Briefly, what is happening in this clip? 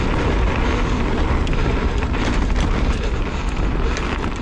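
Mountain bike running fast down a dirt and gravel trail: continuous tyre and wind rumble with constant knocks and rattles of the bike over bumps, and wind buffeting the action camera's microphone.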